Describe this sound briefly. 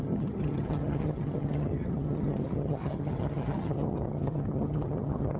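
Wind buffeting the microphone: a dense, steady low rumble with no distinct events.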